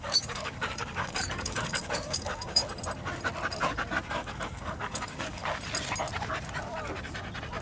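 Dogs panting hard while they play-wrestle, scuffling against each other, with irregular sharp clicks throughout.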